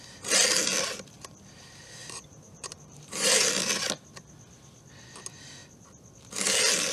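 Round file in a filing guide being pushed forward across a saw chain's cutter, three rasping strokes of under a second each, about three seconds apart. It is sharpening the cutter.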